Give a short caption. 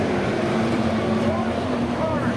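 A pack of V8 saloon cars racing on a dirt oval. Several engines are heard at once, their notes rising and falling over and over as the drivers throttle through the turns.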